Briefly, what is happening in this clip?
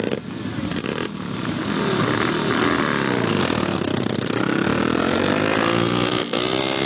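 Vintage Douglas DT speedway motorcycle's twin-cylinder engine, push-started and running on an open exhaust.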